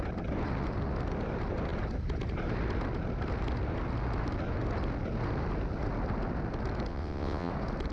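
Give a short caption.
Loud, continuous rumble of wind and trail noise on a helmet-mounted action camera during a fast mountain-bike descent, with constant small knocks and rattles from the jolting ride on a loose mount.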